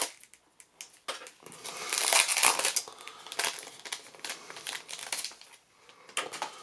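Foil wrapper of a Magic: The Gathering booster pack crinkling in irregular bursts as it is pulled apart and the cards are slid out, loudest about two seconds in.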